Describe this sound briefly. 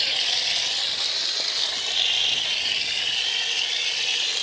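Water from an open garden hose at ordinary tap pressure spraying onto a dirt bike and splattering off its plastics, wheel and ground, a steady hiss, rinsing off soap foam and loosened mud.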